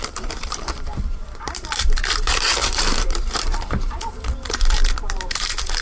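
Foil wrapper of a basketball trading-card pack being torn open and crinkled by hand, in several bursts of crackling.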